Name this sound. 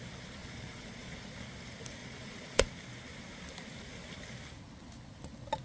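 stream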